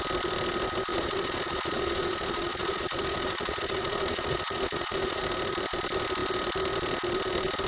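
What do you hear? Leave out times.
Steady helicopter cabin noise picked up by an open microphone inside the cabin: an even hiss with a constant hum and a high whine, unchanging throughout.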